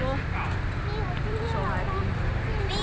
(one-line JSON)
{"title": "內湖區湖濱里, Taipei City - soundwalk", "date": "2014-03-19 19:15:00", "description": "Walking along the lake, People walking and running, Traffic Sound, Frogs sound\nBinaural recordings", "latitude": "25.08", "longitude": "121.58", "altitude": "10", "timezone": "Asia/Taipei"}